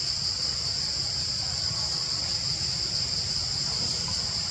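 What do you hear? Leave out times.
Steady, high-pitched drone of an insect chorus over a constant low rumble.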